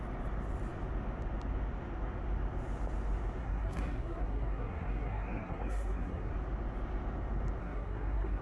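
Steady low hum of a stationary HST125 diesel train, heard from inside a passenger coach while it waits at the platform.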